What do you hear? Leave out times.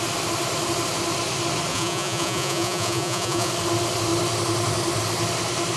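Bona PowerDrive hybrid floor buffer sanding a hickory panel with 40-grit paper.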